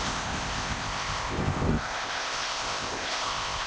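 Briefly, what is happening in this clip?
Hurricane-force wind and driving rain: a loud, steady rush of noise with wind buffeting the microphone.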